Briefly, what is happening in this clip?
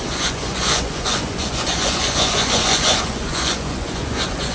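Pencil sketching on paper.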